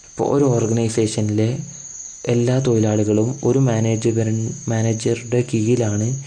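A person speaking in short phrases with brief pauses, over a faint, steady, high-pitched tone that does not change.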